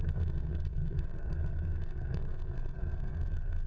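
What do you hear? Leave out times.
Steady low rumble of wind and road vibration on a handlebar-mounted action camera while riding a bicycle, with a couple of faint clicks.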